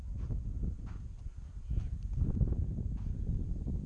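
Low rumble of wind buffeting the camera microphone, rising and falling unevenly, with a few soft knocks.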